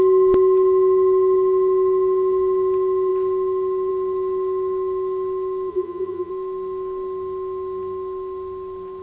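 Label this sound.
bell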